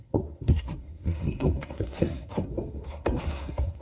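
Irregular knocks, taps and scrapes of hands and needle-nose pliers working against the wooden side panel of a cabinet, fumbling to grip a screw anchor behind it.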